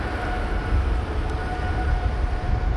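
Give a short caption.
Steady industrial hum of shipyard machinery: a constant whine over a low, wavering rumble.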